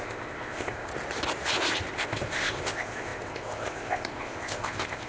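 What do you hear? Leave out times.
Footsteps and puppy paws on a dirt and gravel trail: irregular light crunches and clicks over a faint steady hiss.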